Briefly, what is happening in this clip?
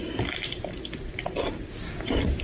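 Close-up chewing and biting of an Oreo Twix candy bar.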